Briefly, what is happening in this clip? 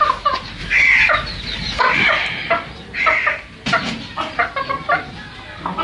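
Young chickens clucking and calling over and over.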